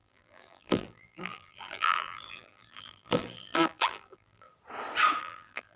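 A small hatchet chopping into a rotten, fibrous coconut palm trunk: two sharp blows about two and a half seconds apart, with rougher scraping noise of the soft wood and fibres between and after them.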